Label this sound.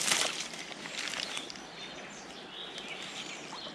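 landing net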